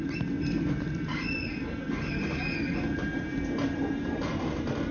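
Manchester Metrolink M5000 tram running along the track, heard from inside the passenger car: a steady rumble of wheels on rail.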